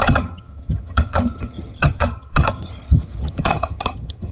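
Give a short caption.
Lift call button on a loose stainless-steel faceplate pressed over and over.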